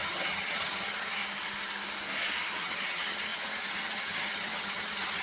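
Electric stick blender with a whisk attachment running steadily, beating butter and sugar in a plastic bowl: a steady motor hum under a constant hiss of the whisk.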